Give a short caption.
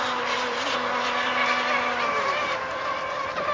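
Radio-controlled racing speedboat running at speed, its motor giving a steady high buzz.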